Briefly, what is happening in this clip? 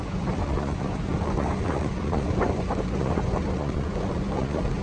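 Car driving at low speed: a steady low engine and road hum, with wind gusting over the microphone.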